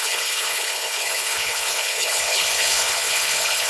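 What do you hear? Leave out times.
Corded jigsaw cutting a thin beadboard panel.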